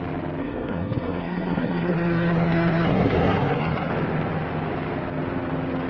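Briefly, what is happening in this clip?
UH-1 Huey gunship helicopter flying past.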